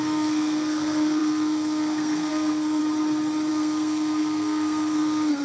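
Vitamix blender running steadily, blending a thick cashew queso. Near the end it is switched off and the motor winds down, its pitch falling until it stops.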